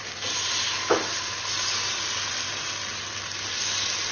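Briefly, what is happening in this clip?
Suji (semolina) appe batter sizzling as spoonfuls are dropped into the hot oiled cells of an appe pan, the hiss swelling and fading. Two light knocks of the spoon or bowl against the pan.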